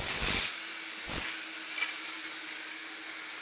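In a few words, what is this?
power hammer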